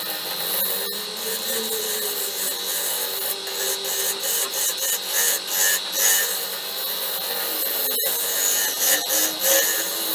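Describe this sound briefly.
Wood lathe spinning an algarrobo vase blank while a hollowing tool cuts inside its mouth: a continuous cutting and scraping hiss with many small rough ticks.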